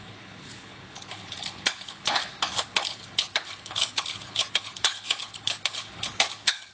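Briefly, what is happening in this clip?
Hydraulic bottle-jack shop press being pumped by hand to press the bearing out of a Sanden A/C compressor clutch pulley, making a long run of quick metallic clicks and clanks.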